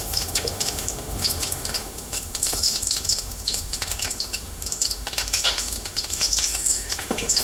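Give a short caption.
Breaded plantain rolls lowered into hot oil in a saucepan and frying.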